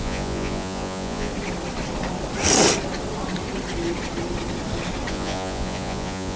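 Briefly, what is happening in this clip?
Marker pen writing on paper: faint scratching strokes over a low room hum.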